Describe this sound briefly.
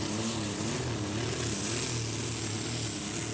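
Super Stock pulling tractor's two-stage turbocharged diesel engine running hard under load, its pitch wavering up and down, with a thin high whistle above it.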